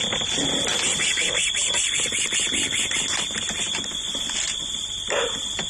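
A cat gives a short meow near the end, over a steady high-pitched whine and a run of quick scratchy ticks.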